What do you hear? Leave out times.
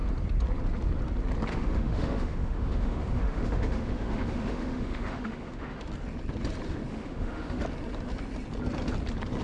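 Giant Trance mountain bike ridden down a dirt forest singletrack: continuous tyre and riding noise with a low rumble and a steady hum, broken by frequent small rattles and knocks from the bike over the rough trail.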